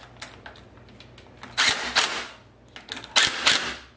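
Cordless impact driver running nuts down onto battery terminal studs, in two short bursts: one about two seconds in and one near the end. A few light clicks come before them.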